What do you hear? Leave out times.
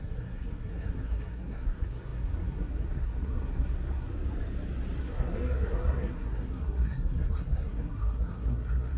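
Train running over the steel railway bridge overhead, heard from underneath.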